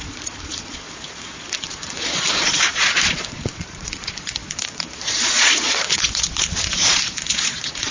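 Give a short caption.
Handling noise: a phone rubbing and rustling against a padded nylon jacket, scratchy and crackly with many sharp clicks.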